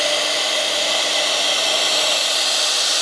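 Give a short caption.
A 6 kW air-cooled CNC router spindle running at a steady pitch while its V-bit engraves a groove into a wood panel, with a hissing cutting noise.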